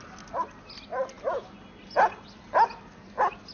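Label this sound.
dog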